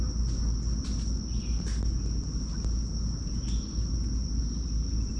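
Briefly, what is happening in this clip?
Insects droning steadily at one high pitch.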